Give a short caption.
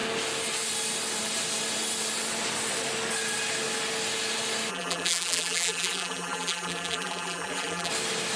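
Grey Series 2000 flitching and resaw bench at work: the saw cutting timber amid a dense, continuous sawmill machinery noise.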